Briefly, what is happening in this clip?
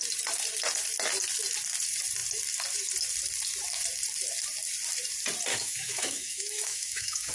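Chopped onion and garlic sautéing in a steel pan.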